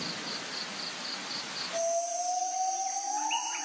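Insect-like chirping, a high pulse about four times a second over a steady hiss. About halfway through it changes abruptly to a steady high insect-like buzz, with a lower tone sliding slowly upward beneath it.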